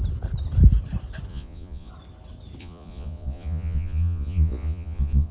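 Two dogs, one a Dalmatian, play-fighting: low grunts and growls in irregular bursts, loudest about a second in and again in a run in the second half, with birds chirping faintly.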